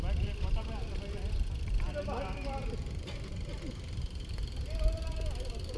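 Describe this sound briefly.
Wind buffeting the microphone of a camera riding on a moving road bicycle, a steady low rumble. Faint talk from nearby riders comes through now and then.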